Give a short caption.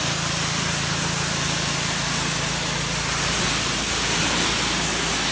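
Ryobi 2900 psi gas pressure washer running steadily, its high-pressure spray hissing against a van's body panels and the concrete.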